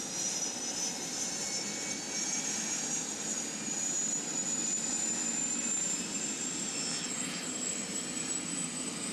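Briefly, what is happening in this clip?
Medevac helicopter's turbine engine spooling up during startup: a high whine climbs steadily in pitch over the engine's rush.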